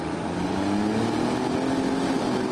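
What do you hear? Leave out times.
Diesel garden pulling tractor's engine working hard under load as it pulls a weight-transfer sled.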